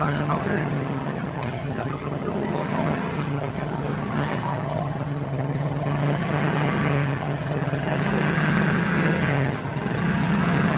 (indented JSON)
{
  "title": "Ln., Zhongzheng Rd., Zhonghe Dist. - Walking in the market",
  "date": "2012-02-14 16:39:00",
  "description": "Walking in the market\nSony Hi-MD MZ-RH1+Sony ECM-MS907",
  "latitude": "25.00",
  "longitude": "121.49",
  "altitude": "16",
  "timezone": "Asia/Taipei"
}